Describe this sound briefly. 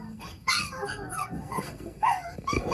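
Several Havanese puppies whimpering and yipping in short, high, wavering calls, mixed with a few sharp clicks.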